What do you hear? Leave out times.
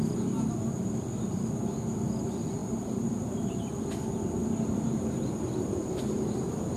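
Diesel locomotive running with a low steady rumble that eases slightly as it comes slowly in along the track. A thin steady insect buzz and scattered bird chirps sound over it.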